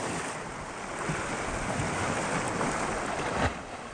tondatei.de: cala llombards
wellen, meer, brandung